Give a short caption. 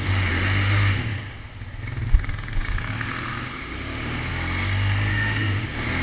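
ATV engine running along a rough dirt trail.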